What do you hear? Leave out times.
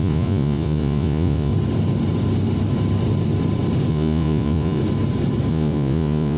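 Steady cabin drone of a high-wing turboprop airliner's engines and propellers, heard from a window seat: a deep, even hum with a faint steady whine above it.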